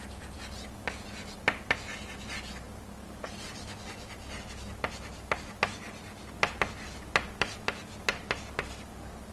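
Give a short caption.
Chalk writing on a blackboard: faint, irregular taps and short scratchy strokes as words are written out, over a steady low hum.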